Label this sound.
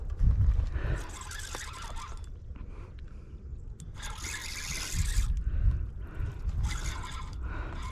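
water lapping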